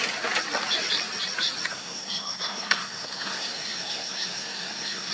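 Insects chirping steadily, a fast, even pulsing high chirp, with fainter short chirps scattered through and a single sharp click about two and a half seconds in.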